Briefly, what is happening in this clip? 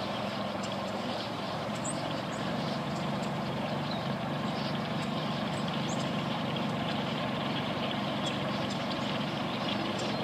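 A huge flock of blackbirds calling all at once, a dense, steady chattering din.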